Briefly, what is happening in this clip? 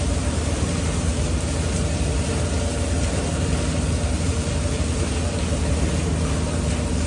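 Twin-shaft concrete batch plant mixer running during a wash-out, its motors and shafts giving a steady low hum while water jets spray onto the paddle arms with a constant hiss.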